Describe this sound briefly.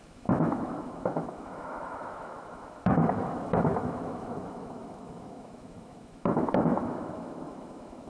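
Aerial firework shells bursting.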